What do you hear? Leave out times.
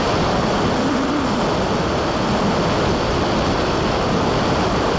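Skyfun RC plane in flight heard from its onboard camera.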